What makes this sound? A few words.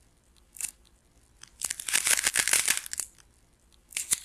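clay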